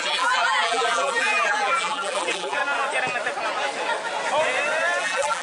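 Football players and onlookers chattering and calling out, several voices overlapping at once, with one sharp knock near the end.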